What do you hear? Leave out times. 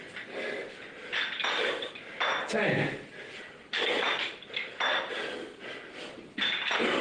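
Adjustable plate dumbbells clinking and clanking over and over as they are lifted from the floor to overhead and lowered again, the loose metal plates rattling on the handles with each rep.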